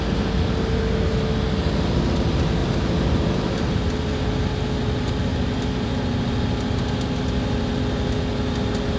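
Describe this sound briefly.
Iveco Crossway bus running along the road.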